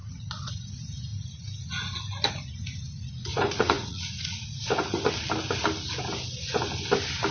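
Onion masala sizzling in a non-stick kadai, with a few light knocks at first, then a wooden spatula scraping and stirring through it in quick repeated strokes from about three and a half seconds in.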